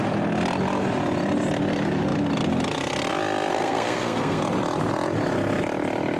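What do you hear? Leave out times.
ATV engine running at moderate revs, growing gradually louder as it comes nearer.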